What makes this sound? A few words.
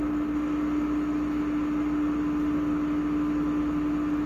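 hum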